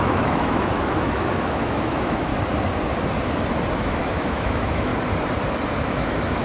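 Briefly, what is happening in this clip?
Whitewater rapids of a rocky mountain river rushing steadily over boulders.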